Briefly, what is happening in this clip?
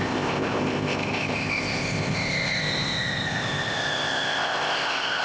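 F-35B's F135 jet engine running at high power in a hover, a loud steady rush.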